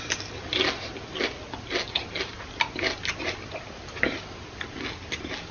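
A person chewing a mouthful of Dorito-chip nachos, with irregular crunches about two a second.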